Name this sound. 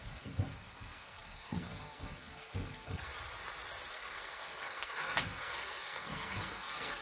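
frying pan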